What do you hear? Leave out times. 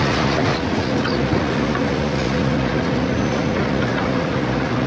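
Woodworking machinery on a panel-gluing production line running steadily: a continuous mechanical drone with a constant hum, as wooden strips feed through on rollers.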